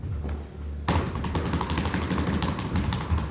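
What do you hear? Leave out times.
Barefoot dancers moving on a wooden studio floor: soft thuds and footfalls.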